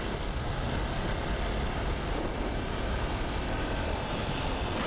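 Wind rushing over the helmet-mounted microphone as a KTM RC single-cylinder sport motorcycle runs at speed on the open road, a steady, dense roar. A hip-hop beat comes in near the end.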